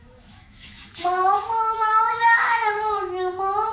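A boy singing into a handheld microphone. He comes in about a second in with long held notes that slide slowly in pitch.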